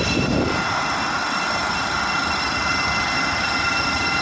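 Thameslink Class 700 electric multiple unit alongside the platform, its electrical equipment giving a steady high whine in several tones. A low rumbling at the start stops about a second in.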